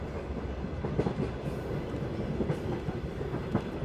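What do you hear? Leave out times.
Train running on the rails: a steady rumble with an irregular clickety-clack of the wheels passing over rail joints.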